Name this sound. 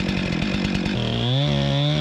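chainsaw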